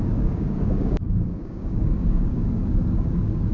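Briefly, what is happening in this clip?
Car driving along a city street, heard from inside the cabin: a steady low rumble of engine and road noise.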